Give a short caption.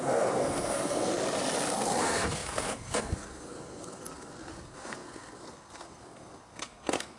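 Skateboard wheels rolling loudly over rough asphalt in several long stretches, with sharp clacks of the board striking the ground here and there.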